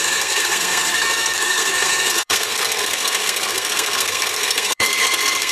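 Stand mixer's motor running steadily with a thin whine, its wire whip churning through cream as it whips it for a cake filling. The sound cuts out for an instant twice.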